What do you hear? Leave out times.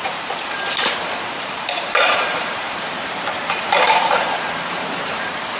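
Aerosol spray paint can spraying onto a wall.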